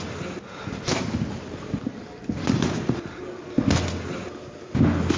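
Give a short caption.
Boxing gloves landing punches.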